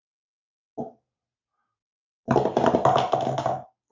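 A rubber-band-powered paper-cup roller toy let go on a wooden floor: a brief tap about a second in, then about a second and a half of rapid rattling and scraping as the unwinding rubber band turns the cup against the floor. It is slipping rather than gripping, since the toy is too light.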